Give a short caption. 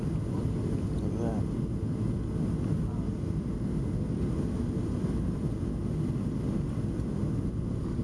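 Steady low roar of a Southwest Airlines Boeing 737's jet engines and rushing airflow, heard inside the cabin over the wing during the landing approach with the flaps extended.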